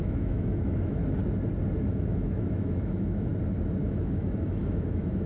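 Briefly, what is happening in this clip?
Steady low rumble inside an airliner cabin as the plane rolls and taxis after landing.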